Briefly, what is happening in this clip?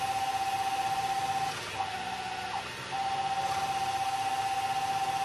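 Metal lathe turning a workpiece.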